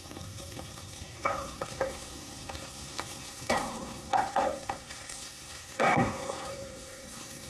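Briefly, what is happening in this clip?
Diced bacon sizzling in a little olive oil in a pot over medium heat, while a utensil is stirred and knocks against the pot now and then.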